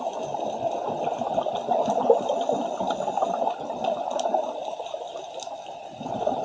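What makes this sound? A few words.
air bubbles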